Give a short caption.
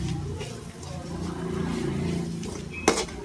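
A spatula stirring and scraping thick spice masala in a metal kadai.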